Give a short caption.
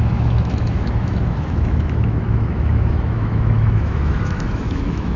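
Low, uneven rumble of wind buffeting the microphone, with a few faint clicks from handling the fish and tackle.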